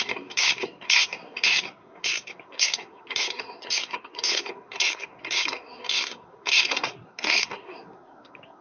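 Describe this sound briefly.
Ratcheting wrench clicking as it is swung back and forth to tighten a bolt on a steel hitch bike rack.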